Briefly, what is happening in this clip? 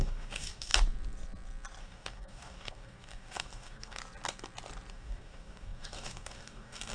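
Foil wrappers of Donruss basketball card packs being torn open and crinkled by hand, in a run of crackling bursts.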